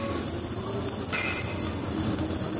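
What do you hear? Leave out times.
Stick (arc) welding.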